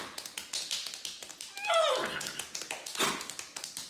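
Rapid hand drumming, fast sharp taps with heavier slaps among them, several a second, played by hand on the lap in imitation of tabla. A short vocal cry falling in pitch sounds about two seconds in.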